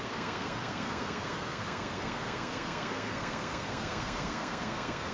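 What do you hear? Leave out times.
Shallow stream rushing over stones, a steady, even rush of water.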